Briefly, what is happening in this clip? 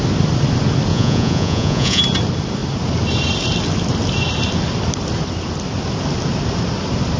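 Steady rushing of flowing river water, an even noise.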